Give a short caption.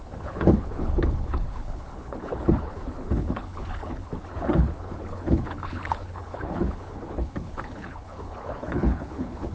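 A small boat moving through the water under hand power: water sloshing and lapping at the hull.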